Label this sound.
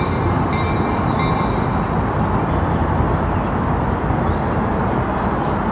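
locomotive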